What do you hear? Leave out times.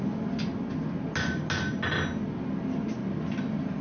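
Hand hammer striking a hot steel blade on an anvil in a few spaced, light blows.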